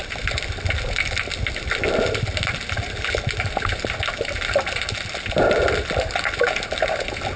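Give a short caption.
Underwater ambience.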